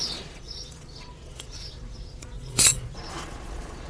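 Iron scissors snipping stray ends off a thick braid of berceo grass fibre: a few light snips, then one louder, sharp metallic snip about three seconds in.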